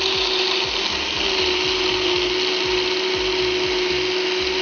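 Quigg personal blender (smoothie maker) with its blade attachment running, blending crushed ice and raspberries: a steady motor whine over the grinding and rattling of the ice, dipping slightly in pitch about one and a half seconds in.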